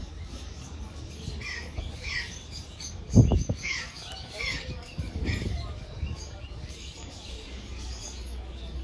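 Small birds chirping in a run of short, quick chirps through the middle of the clip, over a steady low background rumble. A sudden loud low thump about 3 seconds in.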